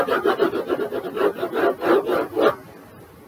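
Stylus scrubbing rapidly back and forth on an interactive whiteboard's surface while shading in a region, about five scratchy strokes a second, stopping about two and a half seconds in.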